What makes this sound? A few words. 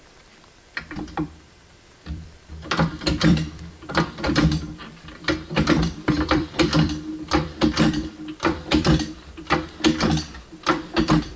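floor jack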